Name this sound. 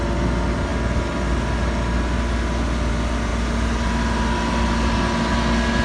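truck engine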